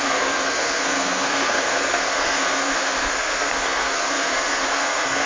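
Steady hiss of background noise with a faint, even hum underneath, unchanging throughout.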